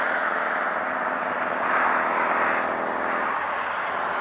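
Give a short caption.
Electric RC model RV-9 airplane flying overhead: a steady propeller and motor drone that swells and fades as it passes.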